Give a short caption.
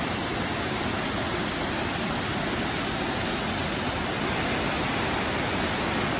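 A tall, multi-tiered waterfall over rock rushing steadily, a dense unbroken roar of falling water.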